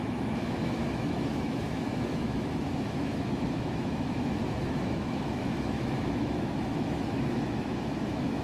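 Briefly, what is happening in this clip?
Freight train of flat stake wagons rolling past at speed in an underground station.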